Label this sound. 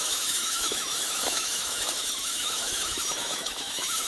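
RC truck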